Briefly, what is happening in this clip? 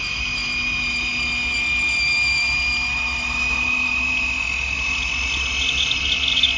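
Radio-controlled scale crawler truck's electric motor giving a steady high-pitched whine.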